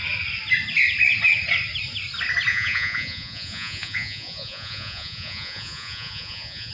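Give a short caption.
Birds calling in the trees.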